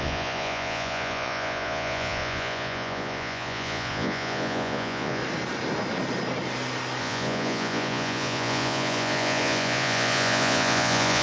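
Boeing 737-800's CFM56-7B turbofan engines at takeoff power: steady jet engine noise over a low hum, getting louder near the end as the airliner lifts off and climbs away.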